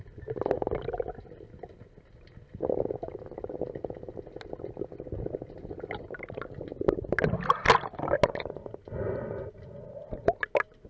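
Water sloshing and gurgling around a spearfisher's camera as he swims up, with a burst of splashes as he breaks the surface about seven and a half seconds in, the loudest part. After that come rhythmic breaths through the snorkel, about one every two and a half seconds.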